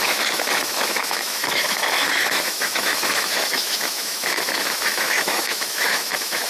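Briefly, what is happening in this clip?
Folded paper units of a 3D modular origami ball rustling and crinkling as fingers tuck and press them together, with many small irregular clicks and taps.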